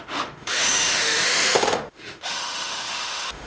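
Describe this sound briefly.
Workshop tool sounds in a series of short takes.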